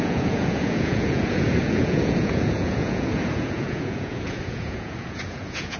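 Ocean surf breaking and washing up over a rocky beach, a steady rush that grows quieter in the second half. A few faint clicks come near the end.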